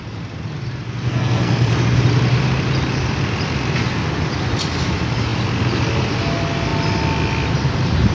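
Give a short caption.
A State Railway of Thailand THN diesel railcar approaching from a distance.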